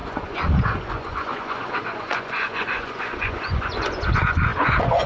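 Wood fire crackling with a few sharp snaps, over faint animal calls.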